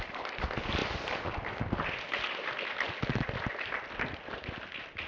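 Audience applauding, a dense spatter of many hands clapping that builds quickly and fades out near the end.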